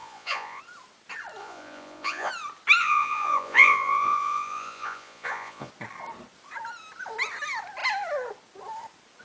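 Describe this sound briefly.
Three-week-old standard schnauzer puppies whining and yelping.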